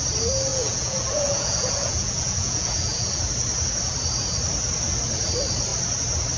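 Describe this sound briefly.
Insects trilling steadily at a high pitch.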